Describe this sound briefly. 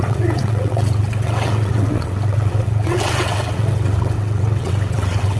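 Engine of a motorized outrigger boat (bangka) running at a steady pace, a low even drone, with water noise from the hull.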